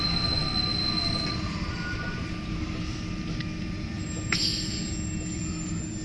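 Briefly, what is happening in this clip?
Inside an NS-93 rubber-tyred metro train slowing to a stop at a station.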